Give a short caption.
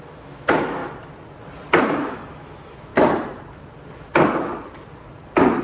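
Blocks slamming into the padded table-leg arms of a wooden makiwara striking post.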